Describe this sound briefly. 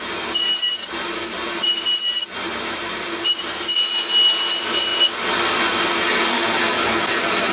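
Wooden boards being handled.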